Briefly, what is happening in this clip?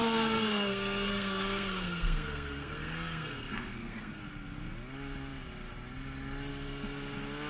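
Snowmobile engine running under the rider, its pitch rising and falling with the throttle as the sled works through deep snow.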